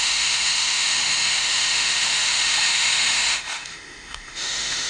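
Lego Technic motors running plastic gear trains with a steady whirring grind that stops after about three and a half seconds. A single sharp click follows about a second later, then a quieter steady hum near the end.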